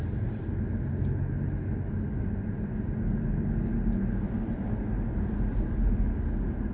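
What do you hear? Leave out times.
Steady road and tyre rumble heard inside the cabin of a BMW i4 M50, an electric car with no engine note, as it drives along a town road.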